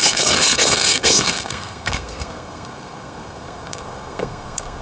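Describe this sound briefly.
Ferrocerium rod scraped hard with a striker to throw sparks onto feather sticks: a sharp click.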